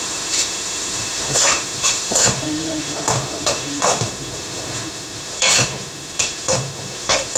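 Metal spoon scraping and knocking against an aluminium kadai as chopped onions and shallots are stirred in hot coconut oil, over a steady sizzle. The stirring strokes come irregularly from about one and a half seconds in.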